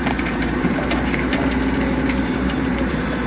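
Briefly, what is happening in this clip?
CAT 308 mini excavator's diesel engine running steadily with a low hum, while the Gyru-Star screening bucket works soil and mulch.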